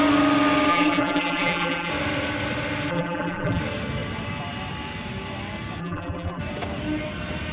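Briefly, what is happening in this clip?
Twin electric motors of a small radio-controlled speedboat whining steadily at speed as it runs across the water.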